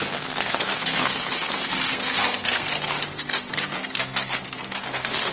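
Plastic bag of dried steam-fried noodles crinkling and rustling as it is handled and opened, with a steady run of crackly clicks.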